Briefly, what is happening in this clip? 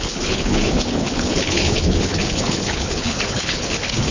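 Heavy rain falling steadily, with two long rolls of thunder.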